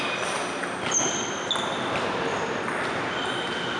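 Celluloid table tennis ball struck and bouncing in a large hall, with two sharp clicks about a second in and half a second apart. Short high squeaks of sneakers on the hardwood gym floor come and go over a steady room hum.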